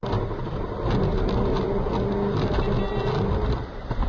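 Silence for just under a second, then the running noise of a car heard inside its cabin through a dash camera: a low engine drone with scattered clicks and rattles.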